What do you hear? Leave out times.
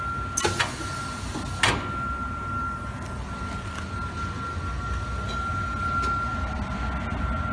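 Beseler shrink-wrap bundler and heat-shrink tunnel running: a steady machine hum with a constant high-pitched whine and a low rumble. Several short hisses break in.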